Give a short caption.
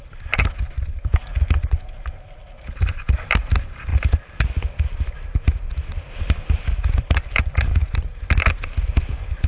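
Mountain bike rattling over rocky singletrack on a descent: irregular sharp knocks and clicks of the bike and tyres hitting rock, over a constant low rumble of wind and vibration on the bike-mounted camera.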